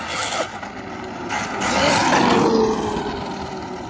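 Traxxas Maxx RC monster truck on 4S brushless power driving fast toward and past, its motor whine rising to a peak a little past two seconds in and then dropping in pitch as it moves away, with tyre hiss on wet pavement.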